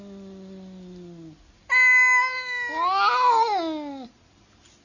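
Two cats yowling at each other in a hostile standoff. A long low yowl slides down in pitch and stops, then a loud, higher cry breaks out about two seconds in, followed by a wavering yowl that bends up and down and trails off about four seconds in.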